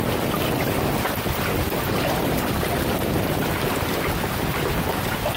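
Lake water lapping at the shore with wind, a steady wash of noise dotted with many small ticks and splashes.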